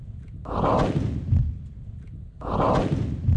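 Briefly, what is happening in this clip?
A solid-fuel rocket motor exploding on the ground.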